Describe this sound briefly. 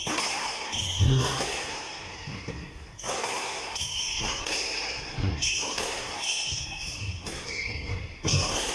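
Squash rally: the ball striking racquets and the court walls in an irregular run of sharp knocks, with short high squeaks from players' shoes on the court floor.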